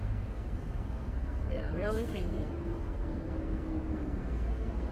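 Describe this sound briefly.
Road traffic on a busy city street.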